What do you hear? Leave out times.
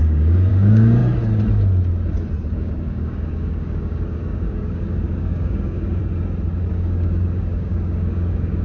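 Tofaş Doğan SLX's engine pulling away.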